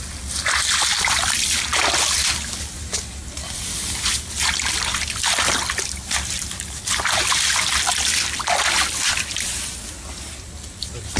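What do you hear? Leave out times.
Wet feathers being plucked by hand from a bird's carcass: irregular wet rustling and squelching pulls, with several sharp clicks along the way.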